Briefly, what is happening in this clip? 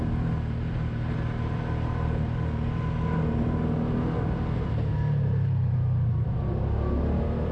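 Engine of an off-road side-by-side utility vehicle running steadily as it drives along a dirt trail, heard from on board.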